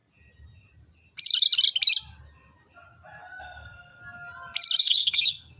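Caged cucak Kerinci (cream-striped bulbul) singing: two loud, rapid, high chattering phrases about three seconds apart, with fainter, lower drawn-out whistles between them.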